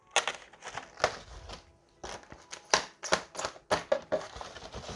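Packaging crinkling and rustling as parts are handled during an unboxing, with irregular sharp clicks and knocks.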